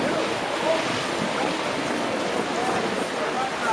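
Steady rush of choppy canal water with wind on the microphone, and indistinct voices talking in the background.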